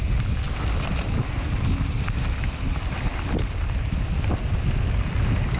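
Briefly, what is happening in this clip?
Wind buffeting the microphone of a camera riding on a mountain bike, a loud steady rumble, with scattered sharp knocks and rattles from the bike on rough trail.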